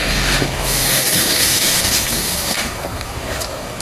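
A steady hiss of background noise, with one sharp click a little before three seconds in.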